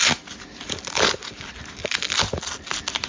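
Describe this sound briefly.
Clear plastic packet crinkling as it is opened and handled.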